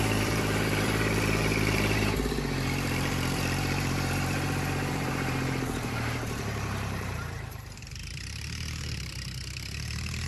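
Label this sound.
tractor engine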